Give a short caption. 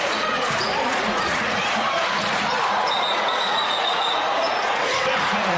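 Basketball bouncing on a hardwood gym floor under the steady noise of a crowd of many voices talking and shouting in a large, echoing gymnasium.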